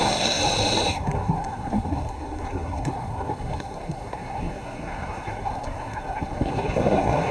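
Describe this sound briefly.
Scuba diver's breathing heard underwater.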